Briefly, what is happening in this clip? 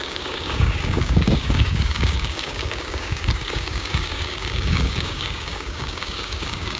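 Bicycle tyres rolling over a gravel path, a steady crackling hiss, with wind buffeting the microphone in low rumbling gusts.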